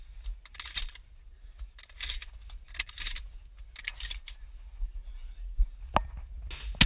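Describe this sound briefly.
Shotgun fired from inside a vehicle's cabin: a long string of about two dozen sharp shots at uneven spacing, some close together in quick runs. Between shots there is handling and shell-loading noise.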